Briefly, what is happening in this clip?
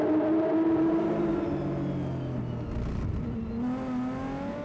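Formula Renault 3.5 single-seaters' 3.5-litre V6 engines at full throttle as the field accelerates off the starting grid, many engines wailing together.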